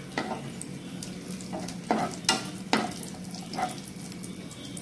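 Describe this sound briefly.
Cashews and raisins frying in hot ghee in a nonstick pan, a faint sizzle.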